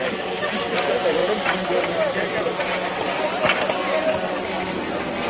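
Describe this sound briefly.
Several shovels scraping into and tossing dry, stony soil, with irregular sharp clicks and scrapes of the blades and a crowd talking behind.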